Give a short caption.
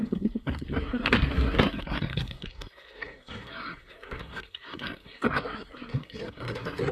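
Muffled water noise from a camera held underwater.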